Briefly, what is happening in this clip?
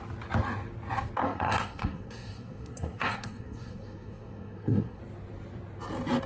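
Melamine-faced shelf panels handled on a workbench, knocking and sliding against each other and the bench top: a run of irregular wooden knocks and clacks.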